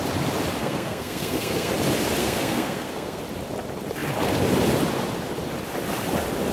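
Wind buffeting the microphone on a ferry's open deck at sea: a steady rushing noise, mostly low, that swells and eases in gusts.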